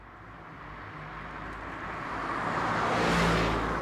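A car driving past close by: engine and tyre noise building to a peak about three seconds in, then fading.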